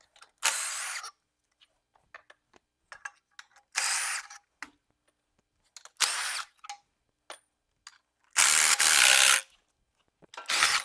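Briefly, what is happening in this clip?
Handheld cordless power tool spinning up in five short bursts, the fourth the longest and loudest, backing out the bolts that hold an engine to its engine stand.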